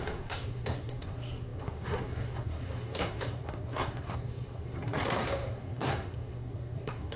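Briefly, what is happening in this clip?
Hex-key screw removal and taking apart the plastic housing of a Terumo TSCD-II sterile tube welder.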